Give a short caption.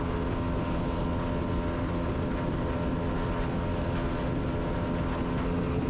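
Outboard motor of a small open boat running under way at a steady speed.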